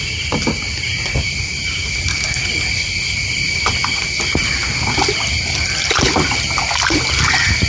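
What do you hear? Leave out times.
Shallow pond water sloshing and splashing as a stick is worked through it.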